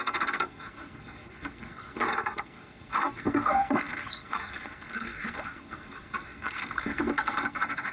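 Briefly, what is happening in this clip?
Scratching, rubbing and clicking of new brass shower valve stems and their small parts being handled and fitted by hand.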